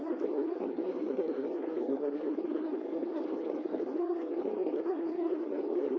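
Steady masking noise, a dull even rush strongest in the low-middle range, running unchanged with no pauses or events.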